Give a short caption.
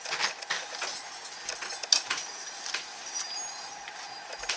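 A paintbrush dabbing and stroking over a thin paper napkin laid on a journal page, with hand-smoothing and scattered light taps and clicks, a few sharper ones standing out. A steady faint hum runs underneath.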